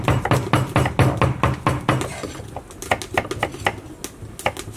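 Knife chopping cucumber on a wooden cutting board in quick, even strokes, about six a second. After about two seconds the chops turn softer and less regular.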